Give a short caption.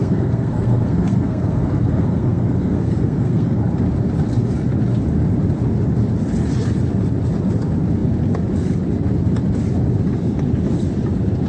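Escalator running: a steady low mechanical hum and rumble from its drive and moving steps, with a couple of faint clicks.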